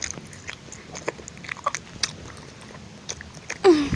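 Close-up handling noise of plush toys being moved against the phone: scattered soft crackles and clicks, with a short falling tone and a heavy bump near the end.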